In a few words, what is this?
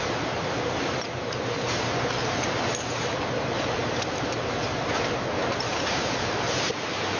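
factory machinery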